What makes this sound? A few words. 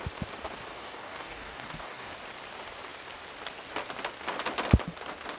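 rain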